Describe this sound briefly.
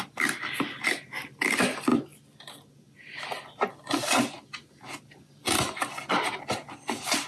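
Scissors cutting through a paperboard juice carton: a run of short, irregular crisp snips with a few brief pauses.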